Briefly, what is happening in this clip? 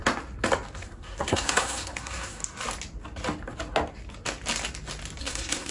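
Close-miked eating and handling of snacks and packaging.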